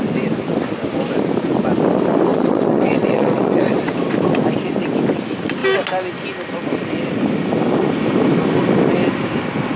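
A man's voice addressing a group, indistinct, over steady outdoor background noise. Two sharp clicks about six seconds in.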